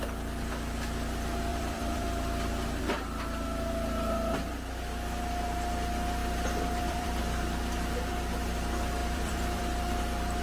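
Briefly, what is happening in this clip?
Eastonmade 22-28 hydraulic log splitter's engine and hydraulic pump running with a steady hum and whine.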